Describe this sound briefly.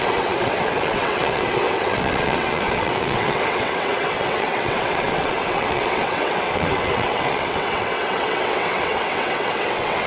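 Passenger train hauled by an EP1 electric locomotive passing close by at speed.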